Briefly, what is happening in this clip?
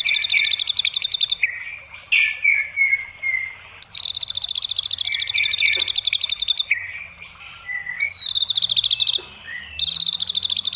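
White-rumped shama (murai batu) singing.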